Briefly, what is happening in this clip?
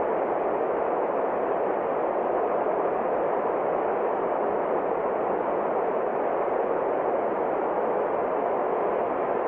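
Rushing water of a rocky stream or rapids: a steady, even rush that does not change.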